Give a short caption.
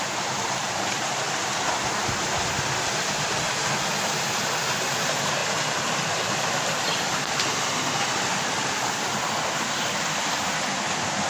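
Water running steadily along a narrow trout-farm channel, a constant rush.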